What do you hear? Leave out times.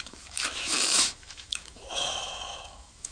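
A man eating noisily with his hands: wet chewing and lip-smacking in irregular bursts.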